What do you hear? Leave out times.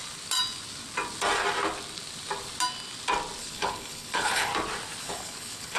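Frozen onions and bell peppers sizzling on a hot Blackstone flat-top griddle, with a metal spatula repeatedly scraping and clacking on the steel cooktop as the vegetables are stirred and turned.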